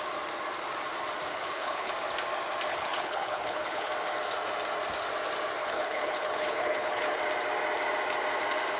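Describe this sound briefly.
O gauge model trains running on three-rail track: a steady motor and gear whine that slowly wavers in pitch, over a constant fine clicking of wheels on the rails.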